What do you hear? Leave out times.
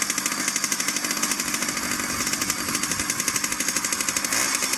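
Jawa 50 Pionýr moped's 50 cc single-cylinder two-stroke engine idling on a minibike carburettor, the rapid pulsing holding an even speed. The idle is steady and not chaotic, the revs staying the same throughout.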